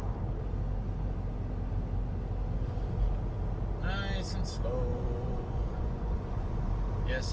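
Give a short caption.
Volvo semi truck cruising on the highway: a steady, loud low drone of the diesel engine and road noise as heard inside the cab.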